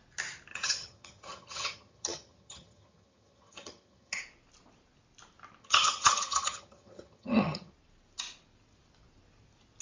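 Snow crab leg shells being cracked and picked apart by hand, with close-up eating and sucking sounds, heard as a string of short, crisp cracks and clicks. A denser run of crackling comes about five and a half seconds in, and a brief low vocal sound falling in pitch follows about two seconds later.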